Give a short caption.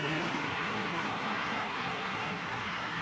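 Colorado & Southern 2-6-0 steam locomotive No. 9 and its train running at a distance.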